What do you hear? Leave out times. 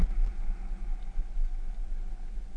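Bicycle rolling over a rough gravel trail: a steady low rumble of wind and trail vibration.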